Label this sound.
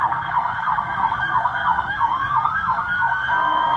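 siren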